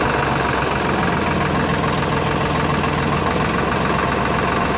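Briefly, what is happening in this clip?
Diesel engine idling with a steady knocking beat.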